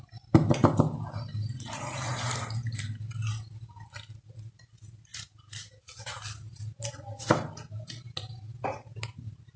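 Silicone spatula stirring diced guava in a glass bowl: wet squishing of the fruit pieces and irregular light clicks and knocks of the spatula against the glass, over a steady low hum.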